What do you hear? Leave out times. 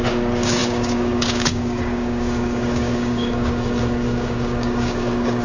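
Steady electrical machine hum from restaurant kitchen equipment, with scattered light knocks and clatters of sandwich-making over it.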